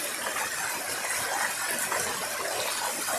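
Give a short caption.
Shallow mountain stream rushing steadily over rocks in a small cascade.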